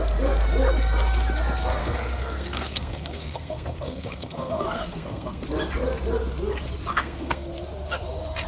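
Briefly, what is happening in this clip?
A flock of free-range chickens clucking and calling, many short calls overlapping.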